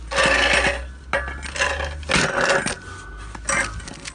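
Metal garden rake scraping and knocking on a concrete slab, with one loud metallic clank a little over two seconds in and a faint ring after it.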